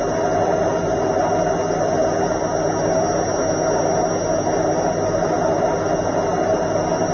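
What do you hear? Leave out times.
Indesit front-loading washing machine in its spin cycle: the drum spinning with a steady, unchanging whir.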